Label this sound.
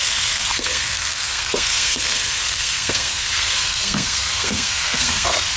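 frying food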